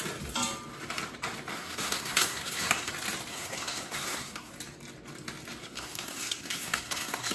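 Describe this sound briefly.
Plastic food bags rustling and crinkling as they are handled and emptied, with irregular light clicks and taps.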